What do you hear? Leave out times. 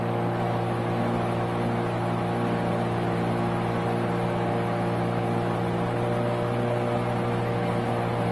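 A small boat's outboard motor running steadily at cruising speed, holding one even pitch throughout, with the rush of the hull moving through water.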